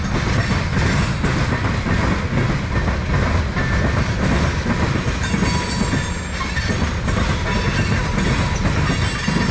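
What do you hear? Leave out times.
Freight cars of a CSX manifest train rolling past at close range: a steady rumble and clatter of steel wheels on the rails and over the diamond crossing, with a few brief lulls.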